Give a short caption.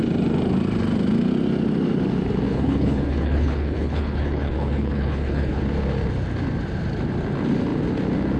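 Can-Am Outlander 650's V-twin engine running under way on a dirt trail. Its note rises and falls as the throttle changes, over a steady low hum.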